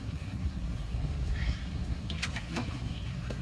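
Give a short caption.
Outdoor ambience: a steady low rumble with faint bird chirps.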